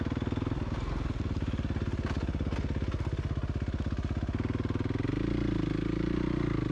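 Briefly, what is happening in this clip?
Suzuki RMX450Z dirt bike's single-cylinder four-stroke engine running under load on a trail ride, its note rising and falling again and again with the throttle.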